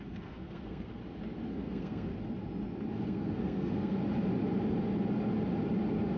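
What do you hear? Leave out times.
Cabin noise of a Boeing 737-800 rolling out on the runway after landing.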